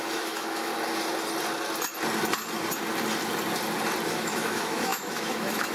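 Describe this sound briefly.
Bench drill presses drilling steel latch parts, with metal pieces clinking against each other and into metal trays.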